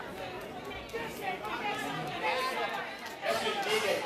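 Several people talking at once in a large hall: overlapping, indistinct voices, getting louder near the end.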